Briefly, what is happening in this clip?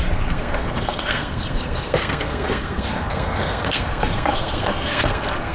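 Kitchen knife cutting into a frozen salmon, with scattered sharp clicks and knocks as the blade and the hard fish meet the plastic-covered table.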